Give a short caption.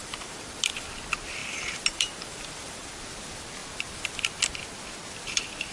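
A dozen or so small sharp clicks and ticks at irregular intervals over a faint steady hiss.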